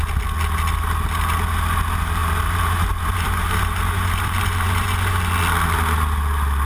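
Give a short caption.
Racing kart engine running hard at speed, heard onboard with heavy wind buffeting on the camera microphone; the engine note drops and picks up again a few times as the kart lifts and gets back on the throttle.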